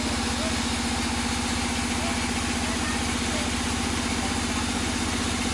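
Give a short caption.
Band sawmill running with a steady drone, its blade sawing through a teak log with an even hiss.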